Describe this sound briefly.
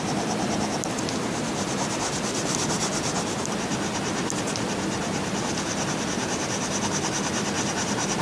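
Colour pencil shading on paper: a steady, faint scratching. Several sharp clicks come at intervals.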